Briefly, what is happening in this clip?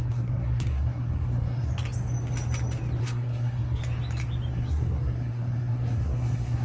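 A steady low hum of machinery, with faint scattered clicks of cats chewing their food and a few short high bird chirps.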